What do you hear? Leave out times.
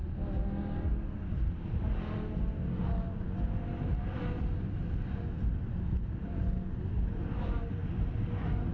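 BMW M5 E60's V10 engine, fitted with Dinan throttles, airbox and stage 2 ECU, heard from inside the cabin while driven hard in traffic.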